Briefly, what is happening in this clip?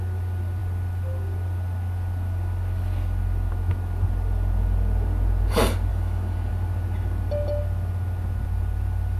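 Steady low hum of an open microphone's background.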